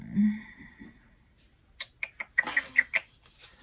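A short hummed 'hmm' of thought near the start. Then, about two seconds in, a second-long cluster of quick clicks and small high squeaks as sticker sheets are handled.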